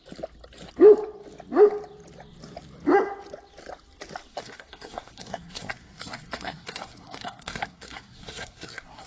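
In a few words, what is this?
dog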